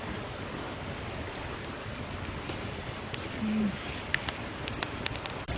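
Steady rush of river water with a few sharp clicks about four to five seconds in, and a short hummed voice sound about three and a half seconds in.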